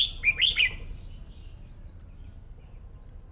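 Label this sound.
bulbul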